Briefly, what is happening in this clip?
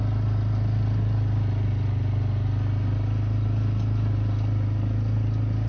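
Quad bike (ATV) engine running as it drives along, a steady low engine note.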